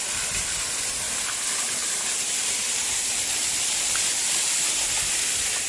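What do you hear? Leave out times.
Waterfall pouring into a mountain stream: a steady rush of falling water.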